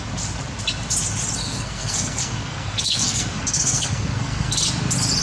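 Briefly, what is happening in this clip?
A baby monkey crying in a string of short, high-pitched squeaks and squeals.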